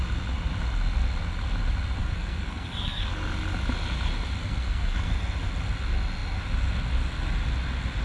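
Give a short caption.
Hozaka 150 GNX motorcycle being ridden at road speed: its engine runs steadily under a heavy, steady rush of wind noise.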